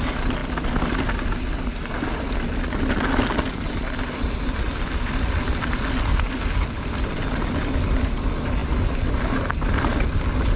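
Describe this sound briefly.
Mountain bike riding down a dry dirt trail: tyres running over loose dirt and gravel, scattered clicks and rattles from the bike, and wind rumbling on the camera microphone.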